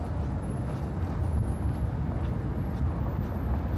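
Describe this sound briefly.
Steady rumble of road traffic on a city street, with footsteps on the paved sidewalk.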